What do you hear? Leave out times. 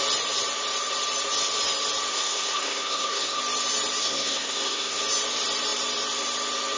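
Table saw running with a steady whine while its blade rasps at the edge of a wooden disc being turned against it to cut a round wheel.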